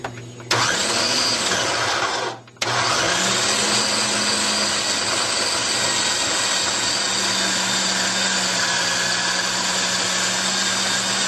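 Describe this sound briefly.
Black & Decker food chopper's motor whirring as it blends frozen banana chunks into soft ice cream.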